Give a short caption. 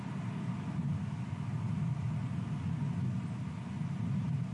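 Wind buffeting the nest camera's microphone: a steady low rumble that swells and dips.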